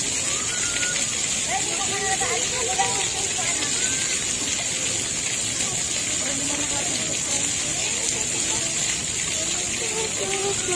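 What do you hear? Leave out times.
Splash pad water jets spraying steadily, a continuous hiss of falling water, with children's voices faint in the background.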